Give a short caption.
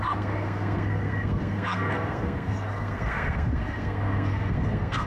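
Consolidated PBY-5A Catalina's two Pratt & Whitney R-1830-92 radial engines running in a steady drone as the flying boat passes low overhead.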